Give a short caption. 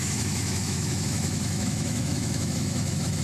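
Chevy LS-series pushrod V8 swapped into a Nissan S-chassis coupe, running loud and steady with the hood open.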